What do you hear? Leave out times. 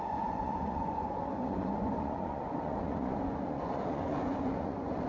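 Kawasaki C151 electric train running, heard from inside the car: a steady whine from the drive over the rumble of the wheels on the rails.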